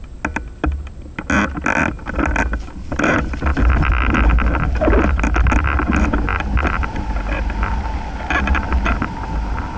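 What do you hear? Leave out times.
Hang glider launch run heard from a microphone on the base bar: clattering knocks and footfalls on the wooden ramp.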